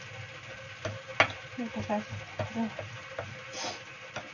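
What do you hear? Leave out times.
Stone pestle grinding and scraping wet chili spice paste in a shallow cobek mortar: continuous irregular scraping with scattered sharp knocks of stone on stone.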